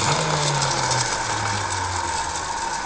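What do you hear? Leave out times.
Electric mixer grinder running with its steel jar, its blade crushing chopped Bermuda grass (arugampul) dry, without water.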